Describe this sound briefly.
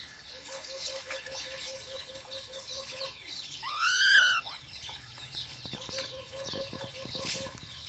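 Baby monkeys giving high, arching squeals.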